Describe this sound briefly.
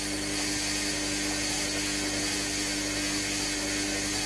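Bush WMDF612W washing machine in its wash cycle: after a short pause and a click.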